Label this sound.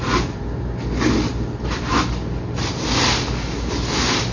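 leaf rake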